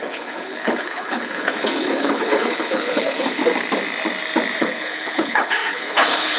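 Steam locomotive standing with steam hissing steadily, over scattered small clicks and knocks. There is a sharp click about five seconds in, and a second later the hiss of steam grows louder.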